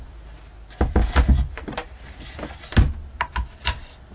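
Wooden clicks and knocks: a wooden peg-board bow maker is set down on the table and its wooden pegs are pulled and pushed into new holes, with one sharp loud knock about two and a half seconds in.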